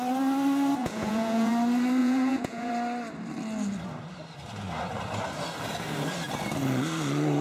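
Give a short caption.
Rally car engines revving hard at speed, the pitch climbing and dropping again and again through gear changes and lifts off the throttle.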